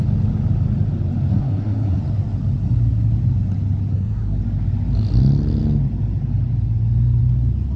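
Ford Falcon sedans driving past one after another at low speed, their engines rumbling steadily. One engine revs briefly, rising in pitch, about five seconds in.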